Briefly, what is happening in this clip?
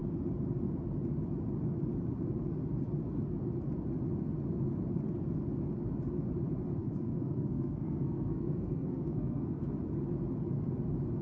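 Steady cabin noise of a Boeing 737-800 in flight, heard from a window seat by the wing: a deep, even rumble of the engines and air rushing past the fuselage.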